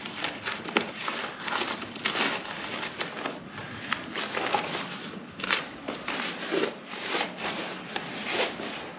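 Rustling and crinkling as a folded camping cot is unpacked by hand, its fabric and wrapping crumpling, with many small irregular clicks and crackles.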